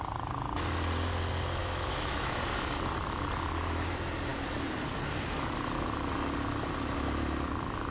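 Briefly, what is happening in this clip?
Motorcycle engine running as the bike is ridden.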